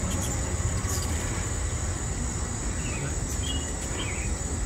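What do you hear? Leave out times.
Steady high-pitched trilling of crickets in an evening insect chorus, with short bird chirps scattered through it, over a low background rumble.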